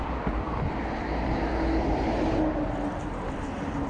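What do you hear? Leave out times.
Steady vehicle and road noise, continuous and without pauses.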